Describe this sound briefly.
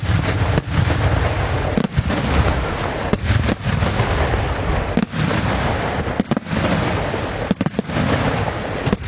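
Aerial fireworks display: shells bursting in a steady barrage of sharp bangs over continuous low booming.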